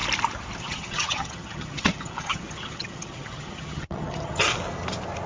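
Water trickling and splashing in a metal basin as hands rub and squeeze a slippery piece of raw cow offal under a running tap, with small splashes and drips throughout and a louder splash just before the end.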